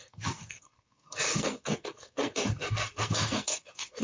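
Close-miked eating sounds of rice and curry eaten by hand: fingers squishing rice on a plate and mouth chewing, a quick irregular run of short moist clicks and smacks that grows busier about a second in.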